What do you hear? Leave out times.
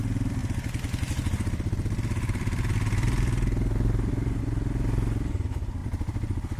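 Motorcycle engine running steadily while riding along, heard from the rider's own bike with wind on the microphone.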